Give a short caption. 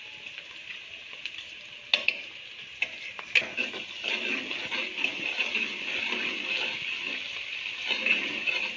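Chopped onions sizzling in hot oil in a metal wok, with a steel ladle clinking and scraping against the pan as they are stirred.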